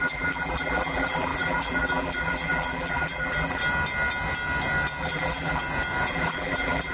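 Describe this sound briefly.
Union Pacific diesel locomotives hauling an empty ballast train approach at speed, running steadily with a constant high-pitched whine over the engine and rail noise.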